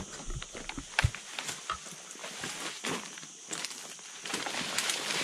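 Footsteps on rough ground: irregular crunching steps. A hiss swells up over roughly the last second.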